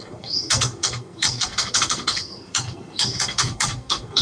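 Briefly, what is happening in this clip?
Computer keyboard typing: faint runs of quick, uneven keystrokes broken by a few short pauses.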